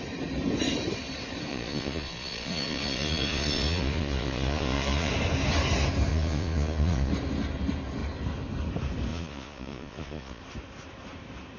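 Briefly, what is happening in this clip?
Freight train of ethanol tank cars rolling past close by: a steady rumble of steel wheels on the rails with thin high wheel-squeal tones and a few heavy knocks.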